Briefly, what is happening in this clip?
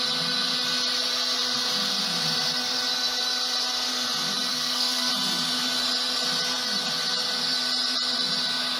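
CNC router spindle running with a steady high whine as its bit carves a pattern into a white-surfaced board, with a lower tone underneath that repeatedly dips and rises as the cut goes on.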